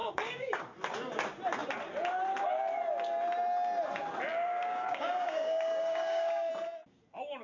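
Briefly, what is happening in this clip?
Football team celebrating in the locker room: a burst of hand claps and short shouts.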